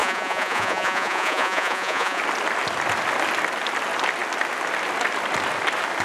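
Large crowd clapping steadily in a sports hall: a sustained standing ovation.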